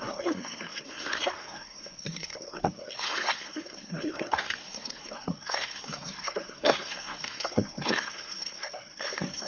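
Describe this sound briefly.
Wooden canoe being paddled: irregular paddle strokes swishing and splashing in the water, with a few sharp knocks. A thin, steady high whine runs underneath.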